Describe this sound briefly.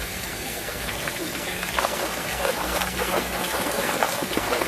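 Shallow mountain stream trickling over rocks while a rag is scrubbed by hand in the water.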